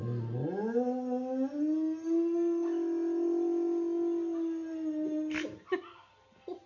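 German shepherd howling along to a video of howling puppies: one long howl that slides up from a low start and then holds a steady pitch for about five seconds before breaking off with a sharp click. A few short whimpers follow near the end.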